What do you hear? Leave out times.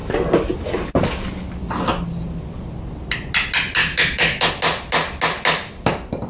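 Metal tools clanking and scraping against a differential housing and cover as the cover is worked loose with a screwdriver.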